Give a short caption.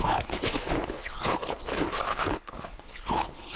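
Close-miked crunching and chewing of crushed ice mixed with passion fruit pulp: a dense, continuous run of crisp crackles.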